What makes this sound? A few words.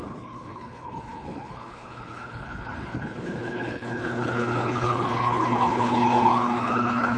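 siren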